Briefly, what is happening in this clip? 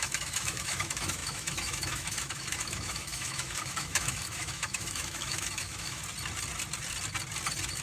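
Mule-drawn wagon rolling over a gravel road: a steady crunching rumble of the wheels, with the rattle of the trace chains and harness.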